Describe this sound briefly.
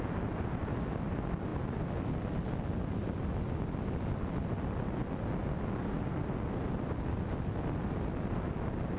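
Light aircraft in flight: a steady rush of wind buffeting the microphone over the drone of the engine and propeller.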